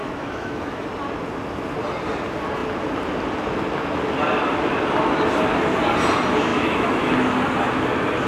Hamburg main station - listening to the trollley cases and passers-by. [I used Tascam DR-07 for recording]
18 June 2010, 18:00